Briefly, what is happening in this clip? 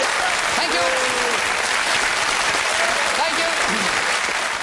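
Studio audience applauding, with a few voices calling out over the clapping.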